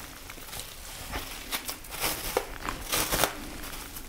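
Plastic cling wrap crinkling and rustling in faint, irregular bursts as a log of ground beef is rolled up in it by hand.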